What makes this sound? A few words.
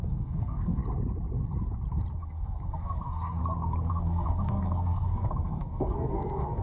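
underwater water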